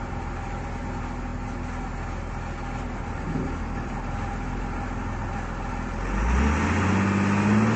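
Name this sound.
wheel loader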